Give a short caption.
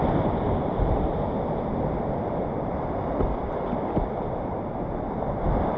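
Whitewater rapids rushing loudly and steadily, heard close up from a kayak on a class 4 creek.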